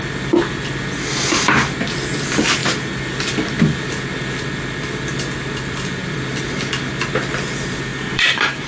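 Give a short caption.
NutriBullet blender running as it blends sprouted grain and water into a thick dough.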